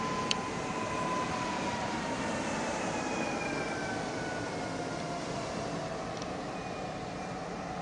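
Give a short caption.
ED78 electric multiple unit running along the track, its wheels rumbling on the rails, while the traction-motor whine glides slowly down in pitch as the train slows.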